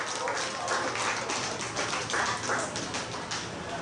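Small audience applauding: a dense, irregular patter of hand claps.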